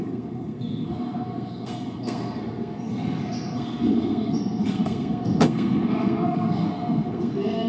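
Squash ball strikes during a doubles rally: a few sharp cracks of racquet and ball against the court walls, the loudest about two-thirds of the way in, over a steady low background rumble.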